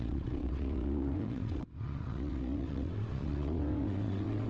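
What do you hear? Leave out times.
Dual-sport motorcycle engine running under way, its revs rising and falling as the rider works the throttle.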